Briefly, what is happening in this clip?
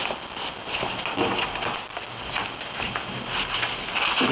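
Sheet of paper rustling and crackling as it is folded and creased by hand, with many small sharp crackles throughout.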